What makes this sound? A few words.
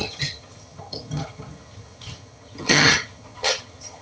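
hand mixer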